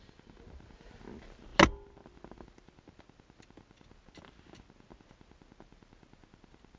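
One sharp, loud knock about two seconds in, then a few faint scattered clicks: handling noises inside a car while interior lights and trim are being worked on.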